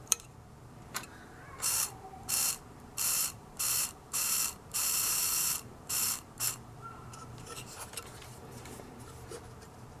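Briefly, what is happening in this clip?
Plastic gears of a 3D-printed gearbox turning in about seven short bursts.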